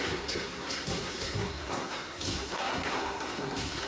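Rotary bottle turntable running, its empty bottles clinking and rattling against each other and the guide rails at irregular moments over a low, steady machine hum.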